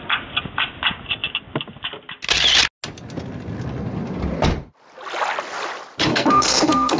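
A quick run of light clicks and knocks in a small fishing boat as a netted trout is handled, then a string of edited-in slideshow transition effects: a loud short burst, a sharp hit, a whoosh and a short steady tone near the end.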